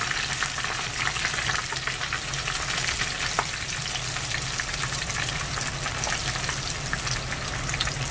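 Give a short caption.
Battered shrimp tempura deep-frying in a rapeseed and sesame oil blend: a dense, steady sizzle with fine crackling as the batter cooks.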